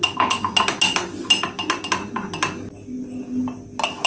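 Metal spoon beating thick instant-coffee paste in a ceramic mug, making fast clinks as it strikes the mug's side, several a second. The clinking pauses for about a second around three seconds in and starts again near the end. This is hand-whipping the coffee into a creamy froth without a beater.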